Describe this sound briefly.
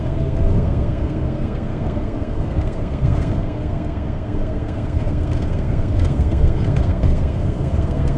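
Isuzu Erga natural-gas (CNG) city bus running, heard from inside the passenger cabin: engine rumble and road noise.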